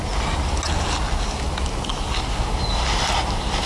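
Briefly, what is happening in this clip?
Close handling noise on a body-worn camera: soft rustling and about half a dozen scattered sharp clicks over a low steady rumble.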